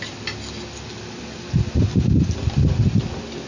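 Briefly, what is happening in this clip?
Spoons and forks clinking and scraping on plates of rice while eating.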